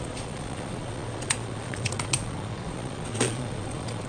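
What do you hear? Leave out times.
Kitchen work: utensils and dishes clinking and knocking in scattered light clicks over a steady low hum.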